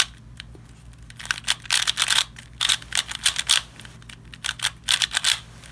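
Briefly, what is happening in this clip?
Non-magnetic QiYi Valk 3 speedcube turned fast by hand: quick runs of plastic clicking and clacking layer turns with short pauses between them, as the last layer is solved.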